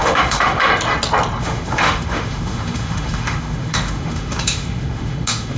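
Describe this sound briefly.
A metal spoon and stirring rods clinking and scraping against glass beakers in irregular quick taps while thick slime mixture is stirred. A low steady hum lies underneath.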